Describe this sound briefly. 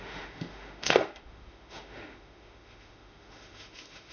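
Handheld garlic press crushing garlic cloves over a stainless steel saucepan: scratchy clicks and crunches of the press working, with two sharp clacks.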